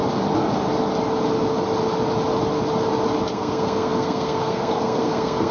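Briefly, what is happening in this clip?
Wood-sawdust briquetting plant machinery running.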